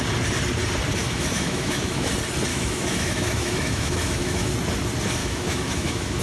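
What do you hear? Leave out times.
A THN/NKF diesel railcar train running along the track, heard from an open carriage window as a loud, steady, low rumble of engine and wheels on rail.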